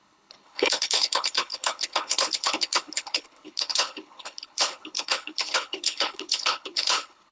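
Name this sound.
clicking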